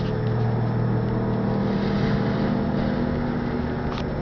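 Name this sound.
engine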